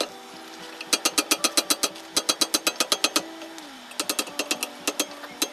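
Blacksmith's hand hammer striking hot steel on the anvil horn in two quick runs of blows, about five strikes a second, with a short pause between the runs.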